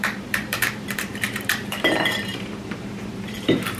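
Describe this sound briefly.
Irregular sharp crunches and clicks of a dry, uncooked Maruchan instant ramen block being bitten and chewed, with forks clinking on plates.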